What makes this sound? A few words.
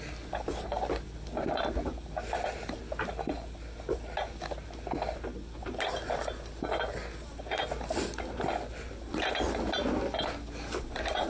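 dumbbell plates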